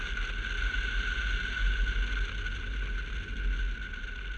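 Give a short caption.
Airflow buffeting a camera mounted on a hang glider in flight: a steady, heavy low rumble of wind on the microphone, with a constant high whistle above it.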